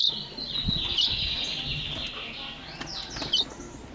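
A caged songbird singing: sharp high notes and a long warbling phrase in the first half, then a few more short notes near the end.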